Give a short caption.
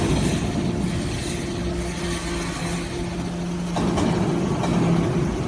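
Scrap metal turnings rattling and scraping as a slat chip conveyor carries them into a briquetting press, over the steady hum of the machine's motor and pump.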